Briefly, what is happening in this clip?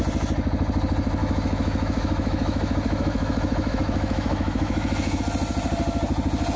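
Engine-driven circular saw bench running steadily, with the engine's rapid firing pulse underneath.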